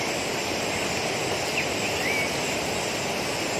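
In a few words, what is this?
wind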